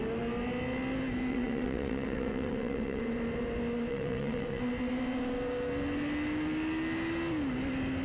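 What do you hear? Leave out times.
Honda CBR1000RR-R's inline-four engine running under way, its note rising and falling in pitch as the bike accelerates and eases off, with a sudden drop in pitch late on.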